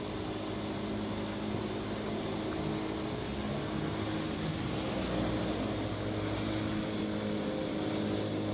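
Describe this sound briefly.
A steady motor hum at an unchanging pitch.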